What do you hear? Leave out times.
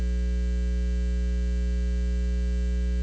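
Steady low electrical hum and nothing else: mains hum on the recording, with no arena sound to be heard.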